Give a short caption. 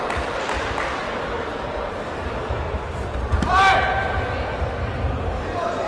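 Taekwondo sparring: the fighters' short sharp shouts (kihap) with their attacks.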